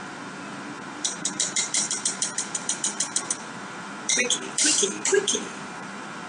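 Kitchen tongs clicking and tapping against the melted-chocolate container as a biscuit is dipped: a quick run of light clicks, about seven a second for two seconds, then a few louder clicks.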